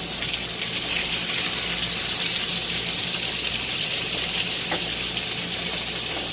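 Breaded veal cutlets sizzling as they fry in a pan on a gas stove, a steady hiss, with a light click about four and a half seconds in.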